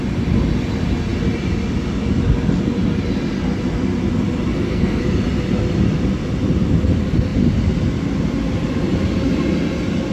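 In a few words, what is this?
freight train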